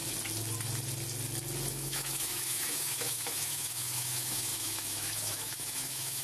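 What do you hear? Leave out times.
Egg-battered eggplant frying in hot oil in a wok, a steady, dense sizzle.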